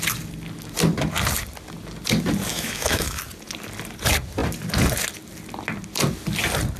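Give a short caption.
Large mixed slime being squeezed, stretched and kneaded by hand, giving irregular sticky pops and crackles.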